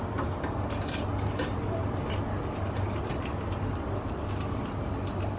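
Hot air-fried pork ribs sizzling in the air fryer basket, with scattered small crackles and pops over a steady low hum.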